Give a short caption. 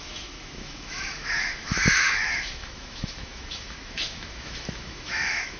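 Bird calling outdoors: several short harsh calls.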